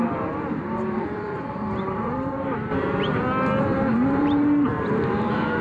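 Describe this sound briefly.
A herd of cattle mooing, many calls overlapping throughout.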